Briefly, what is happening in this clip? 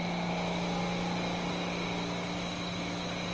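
CNC milling machine's spindle running a cup grinding wheel along the edge of a long steel blade under coolant spray.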